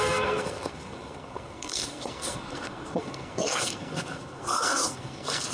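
A man breathing hard while straining through chin-ups: a short strained voiced grunt right at the start, then two forceful exhalations about three and a half and four and a half seconds in.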